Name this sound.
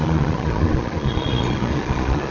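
background noise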